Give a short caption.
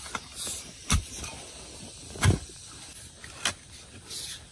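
A series of hard knocks or blows.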